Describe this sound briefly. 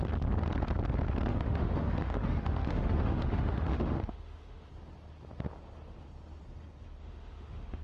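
Hero Hunk motorcycle's single-cylinder engine running on the move, heavily buffeted by wind on the microphone.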